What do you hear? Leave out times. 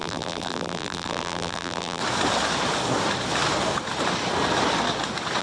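Rushing, splashing water of a dive boat's bow wave as the hull cuts through the sea at speed, with wind buffeting the microphone.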